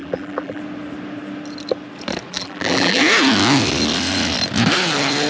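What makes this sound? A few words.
zipper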